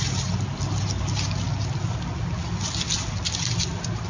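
Grass and leaves rustling in short scratchy bursts as a puppy wriggles and scuffles on the ground under a hand, over a steady low hum.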